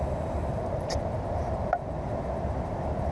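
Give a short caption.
Handling noise from a freshly caught largemouth bass and fishing tackle on a kayak.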